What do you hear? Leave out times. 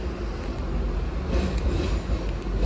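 Electric tram running along street tracks: a steady low rumble of wheels on rail, with sharp irregular clacks.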